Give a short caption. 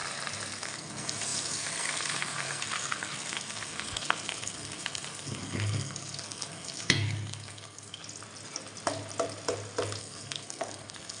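Beef chapli kababs frying in hot oil in an aluminium karahi: a steady sizzle full of small crackles.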